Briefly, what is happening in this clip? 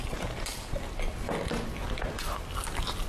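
Close-miked mouth sounds of a person biting into and chewing bread, with many small wet clicks and crackles.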